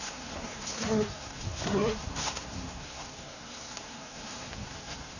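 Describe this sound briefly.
Honeybees buzzing in flight around their hives on the last cleansing flight of the autumn.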